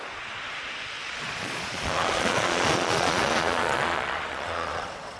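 Small waves breaking and washing over a shingle beach, one wave building about two seconds in and fading away near the end.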